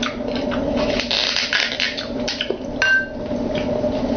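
King crab claw shells and utensils being handled on a plate: many small cracks, clicks and knocks, with one short ringing clink about three seconds in, over a steady low hum.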